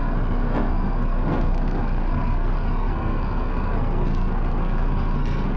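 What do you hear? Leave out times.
A vehicle engine running steadily close by, with a few short knocks over it.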